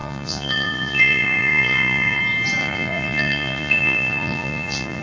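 Wind chime ringing faintly: several clear, high metal notes struck at separate moments from about half a second in, each ringing on for seconds and overlapping.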